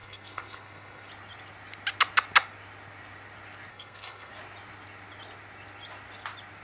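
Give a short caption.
Red-tailed black cockatoo making small clicks and soft clucking sounds.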